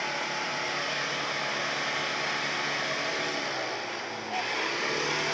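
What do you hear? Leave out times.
Vehicle engines running close by, the trucks and a passing motorbike, as a steady loud mix. People's voices sound underneath.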